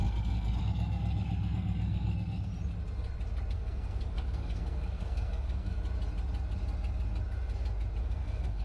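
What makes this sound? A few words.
car engine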